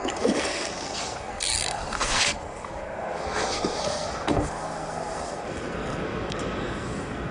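Water splashing and sloshing as a hooked wild carp is played in close to the bank, with short surges about one and a half and two and a half seconds in. A single sharp knock about four and a half seconds in is the loudest sound.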